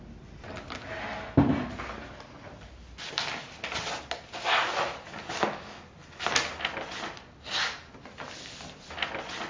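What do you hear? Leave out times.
Handling noise from flat-pack furniture being unpacked: cardboard packaging scraping and rustling, chipboard panels knocking and sliding, and a paper instruction sheet rustling, in a run of short irregular bursts.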